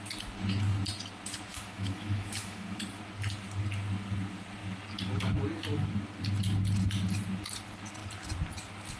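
Crisp crunches and clicks of someone biting and chewing slices of crunchy mango close to the microphone, coming irregularly several times a second.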